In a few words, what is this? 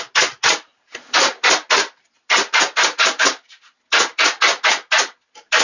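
staple gun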